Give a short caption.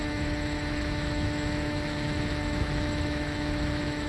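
Electric RC model plane's motor and propeller, heard from its onboard camera: a steady whine with a strong low hum and several higher tones, over rushing wind noise.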